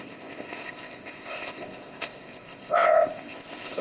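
Scissors snipping at plastic packaging, with faint crinkling and small clicks, then two short loud sounds about a second apart near the end.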